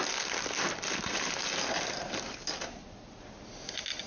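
Plastic bag crinkling as a hand rummages through it for small nuts and washers, followed near the end by a few sharp small clicks.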